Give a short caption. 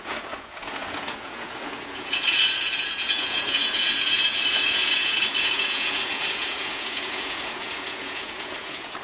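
Expanded clay pellets (LECA hydro grains) poured from a plastic bag into a glass vase.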